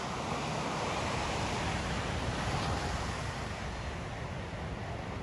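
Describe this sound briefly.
Ocean surf breaking and washing in, with wind rumbling on the microphone.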